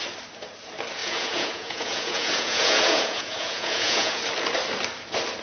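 Crepe paper rustling and crinkling as it is pulled taut and wrapped around a paper cone. The rustle comes unevenly and is loudest around the middle.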